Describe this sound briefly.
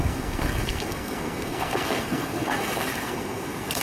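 Shallow stream running over rocks, with water splashing and stirring as hands work in it, and a few sharp clicks or knocks scattered through.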